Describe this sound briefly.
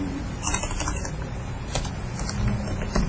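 Computer keyboard being typed on.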